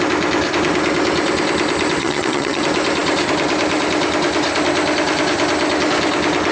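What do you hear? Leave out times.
Universal washing-machine motor belt-driving a Candy tumble dryer's drum at high speed: a loud, steady running sound with a fast, continuous clatter.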